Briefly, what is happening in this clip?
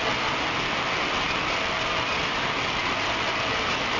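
Flour-coated peanuts tumbling in a rotating flavoring drum, giving a steady, even rattling hiss with a machine running underneath.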